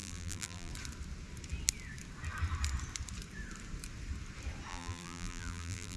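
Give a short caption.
Small wood campfire crackling, with irregular sharp pops and snaps.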